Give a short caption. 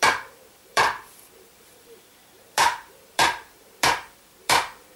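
Sledgehammer tapping the top of a bamboo pole, driving it into hard ground: a series of sharp knocks, three.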